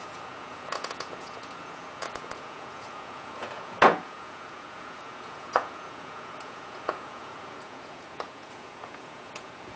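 Scattered light clicks and taps of hands handling a wooden spool wound with 3D-printer filament, with one louder knock about four seconds in, over a faint steady background hiss.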